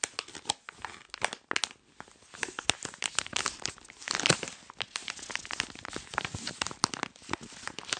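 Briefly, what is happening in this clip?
Fingers tapping and scratching fast on a soft plastic Sephora packet, crinkling its wrapper, in quick irregular clicks.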